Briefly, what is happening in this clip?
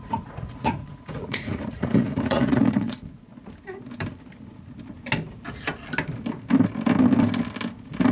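Water draining from a cut PEX supply line into a plastic bucket.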